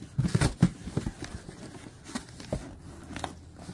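Packaging being handled while unboxing: irregular crinkling and rustling with light clicks and knocks.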